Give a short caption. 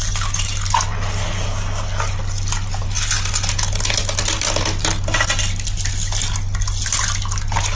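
Wet, crystallized Ariel detergent paste squeezed and crumbled by hand in a tub of soapy water: many small crackles and clicks from the crystals, with dripping and splashing as crystals and soapy water fall back into the tub.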